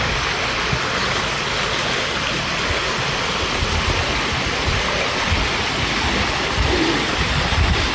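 Steady rushing of running water, with wind buffeting the microphone now and then, most strongly near the end.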